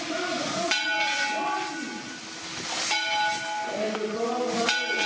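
Church bell tolling, struck about every two seconds, each stroke ringing on into the next, over a steady hiss.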